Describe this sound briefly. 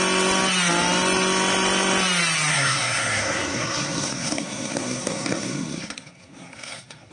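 Small 23 cc two-stroke brush cutter engine (Maruyama) running fast and steady.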